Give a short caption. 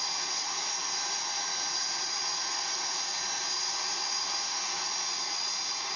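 The twin Rolls-Royce Spey turbofans of a Blackburn Buccaneer running steadily on a ground run: a loud, even jet rush with a steady high-pitched turbine whine over it.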